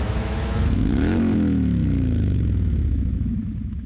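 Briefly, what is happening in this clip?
Indian Thunder Stroke 111 49-degree V-twin motorcycle engine running.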